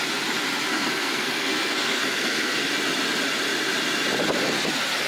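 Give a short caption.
Jeep Cherokee XJ engine idling steadily, not yet fully warmed up, fitted with a homemade cowl air intake, with wind noise on the microphone.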